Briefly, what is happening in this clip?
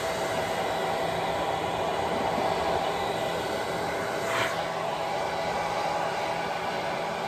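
Handheld hair dryer blowing steadily with a faint whine, drying freshly glued quick-weave tracks.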